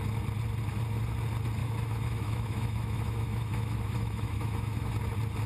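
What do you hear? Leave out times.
Sprint car engine running steadily at racing speed, heard from a camera inside the car's cockpit, with rushing wind noise over it.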